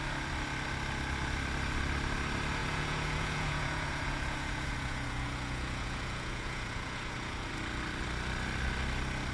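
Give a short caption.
Yamaha MT-03 motorcycle's 660cc single-cylinder engine running on the move, its revs rising and easing off several times.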